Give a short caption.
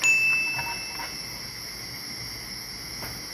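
Metal ladle clinking against a stainless steel pot while scooping stew: a couple of light taps.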